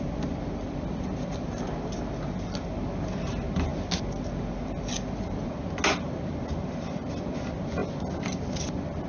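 Scissors snipping washi tape into small pieces: a few short sharp cuts, the loudest about six seconds in.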